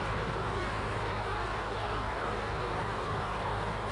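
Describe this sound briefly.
A boat's engine running steadily under way, an even low hum, with a constant hiss of water and wind over it.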